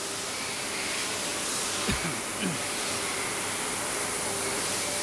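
Steady hissing din of a machining floor with its machine tools running, with faint humming tones under it and a single short knock about one and a half seconds in.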